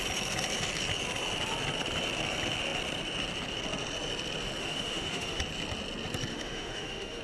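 Model locomotive running along its track, heard from on board: a steady motor whine with a few sharp clicks as the wheels cross rail joints and run onto the turntable.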